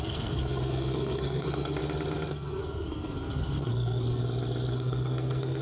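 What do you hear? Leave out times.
Scania R580's V8 diesel running through an open-pipe exhaust, heard loud from inside the cab while the truck pulls away and accelerates. The note dips and climbs again several times with the gear changes.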